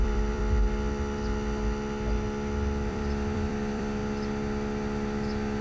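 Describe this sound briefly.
Xiaomi 70mai portable car air compressor running steadily as it inflates a collapsible space-saver spare tyre, a steady pitched hum.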